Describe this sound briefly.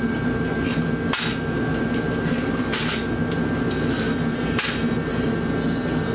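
Hammer blows on a steel frame.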